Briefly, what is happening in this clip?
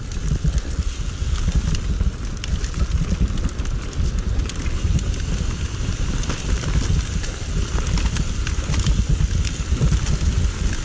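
Mountain bike riding fast down a dirt trail: tyres on dirt with the bike rattling and knocking over bumps, under heavy wind rumble on the camera microphone.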